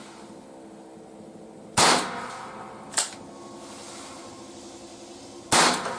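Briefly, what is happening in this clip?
ALFA 461 Flobert revolver firing 4mm long rimfire rounds.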